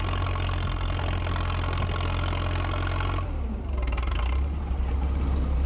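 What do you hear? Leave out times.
Minneapolis-Moline U tractor's four-cylinder engine running steadily under load while pulling a weight-transfer sled.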